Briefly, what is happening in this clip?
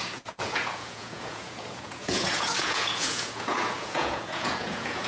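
Handling noises: scattered clatters, clicks and rustles of objects being moved about.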